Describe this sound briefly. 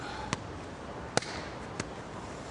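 Hand strikes landing on a handheld focus mitt.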